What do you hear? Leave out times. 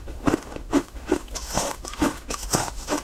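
Ice chunks coated in matcha powder being bitten and chewed: a dense, continuous run of sharp, crackly crunches.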